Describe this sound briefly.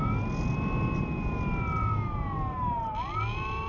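RC model aircraft's motor whining.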